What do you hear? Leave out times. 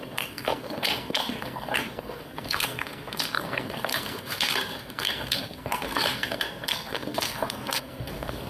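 Close-miked crunchy chewing of bhel puri, a dry mix of puffed rice and crisp sev: many quick crackling crunches packed close together throughout.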